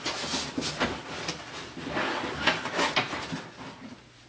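A roll of craft foam being handled and set aside: a run of scraping rustles and light knocks that die away near the end.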